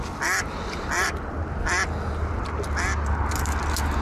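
A duck quacking in a series of short calls, about four in all, spaced half a second to a second apart and ending about three seconds in.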